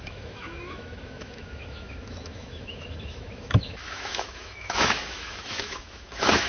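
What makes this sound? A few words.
scythe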